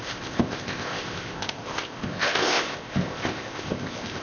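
A cardboard box being cut and torn open with a hand tool: a run of short crackling scrapes, rips and ticks of tape and cardboard, the longest rip near the middle.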